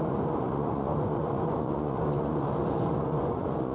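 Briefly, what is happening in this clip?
Steady machinery drone with a constant hum running through it.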